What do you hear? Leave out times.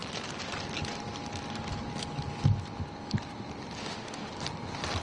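Clear plastic candy bag crinkling and rustling as hands dig into it.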